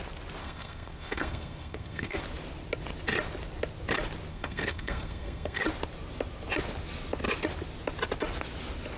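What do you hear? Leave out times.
Knife whittling a point on a wooden stake.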